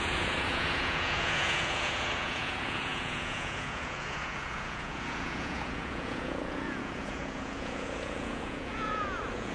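Boeing 747-400's four jet engines at takeoff power as it climbs out, a loud, steady rushing roar that peaks about one and a half seconds in and then slowly fades as the aircraft gains height.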